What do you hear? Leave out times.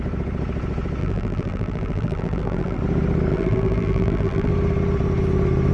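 Ducati Multistrada 1200S's L-twin engine running steadily under way, with the rider's own bike loud and close.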